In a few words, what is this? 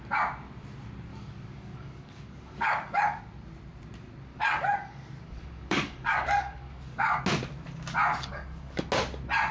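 dog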